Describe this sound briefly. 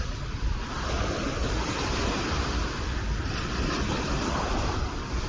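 Small waves breaking and washing up a sandy shore.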